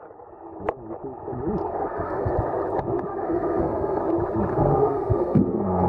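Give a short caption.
Muffled underwater noise picked up by a submerged camera.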